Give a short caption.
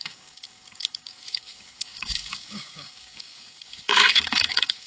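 Climbing rope and metal harness hardware being handled: small clicks and rustles.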